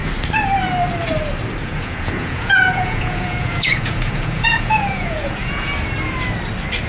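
A domestic cat meowing faintly four times, each meow a short call falling in pitch. There is a sharp click about three and a half seconds in.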